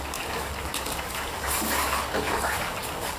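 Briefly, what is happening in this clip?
Shells of hard-boiled eggs cracking and crinkling as they are peeled by hand, with a few sharp clicks and a low steady hum beneath.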